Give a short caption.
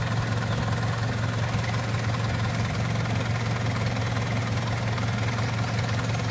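A vehicle engine idling with a steady low hum.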